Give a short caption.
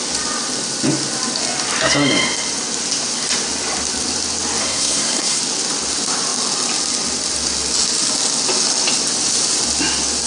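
Pork ribs sizzling on a tabletop grill's wire rack: a steady frying hiss, with a few light clicks as pieces of meat are moved and added.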